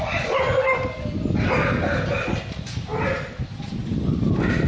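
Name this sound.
dog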